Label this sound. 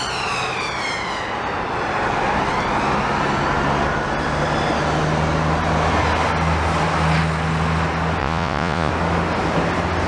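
police siren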